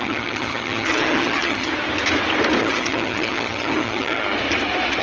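A vehicle lurching over a deeply rutted, muddy dirt road: its body and load rattle and knock again and again, with the engine running steadily underneath.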